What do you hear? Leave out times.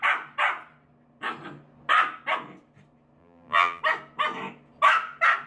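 Samoyed puppy barking at a toilet while lying on its back pawing at it: short, sharp barks in three bunches of several barks each.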